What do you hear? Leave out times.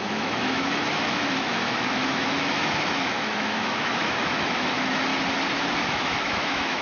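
Mazda CX-90's 3.3-litre turbocharged straight-six under hard acceleration, heard from outside the car under a loud rush of wind and tyre noise on the road.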